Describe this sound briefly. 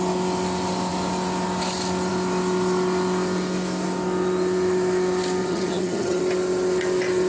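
Chain-driven belt conveyor and its electric drive running: a steady machine hum and whine.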